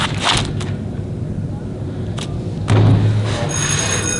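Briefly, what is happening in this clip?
A pencil tapping and scratching on a spiral notebook on a desk: scattered short clicks.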